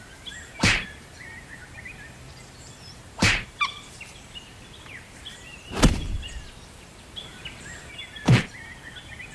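Four sudden thunks, evenly spaced about two and a half seconds apart, over a quiet background of birds chirping.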